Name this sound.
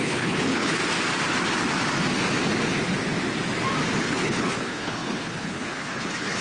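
sea waves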